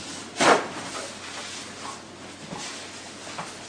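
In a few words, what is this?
water tap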